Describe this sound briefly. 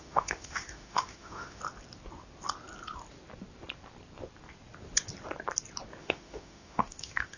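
A macaron being bitten and chewed close to a clip-on microphone: scattered soft mouth clicks and smacks, with a little crunch of the shell.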